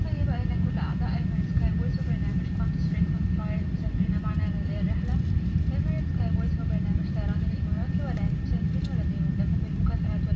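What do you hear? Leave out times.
Steady low roar of an Airbus A380-800's four jet engines and airflow heard inside the passenger cabin during the climb-out, with a thin steady high tone throughout.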